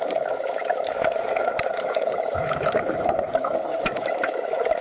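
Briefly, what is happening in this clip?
Scuba diver breathing through a regulator underwater.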